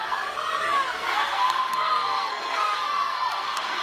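Crowd of spectators cheering and yelling for swimmers during a race, many high voices overlapping; it gets louder right at the start and stays loud.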